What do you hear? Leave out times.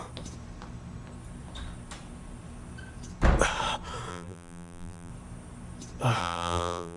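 A man breathing heavily through an oxygen mask.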